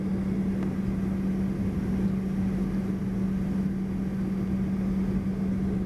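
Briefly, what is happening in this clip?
Boeing 737 jet engines heard from inside the cabin while taxiing.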